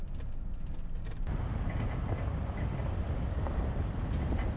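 Pickup truck driving on a gravel road: steady rumble of road and wind noise, first muffled inside the cab, then, a little under one and a half seconds in, louder and hissier from outside the truck.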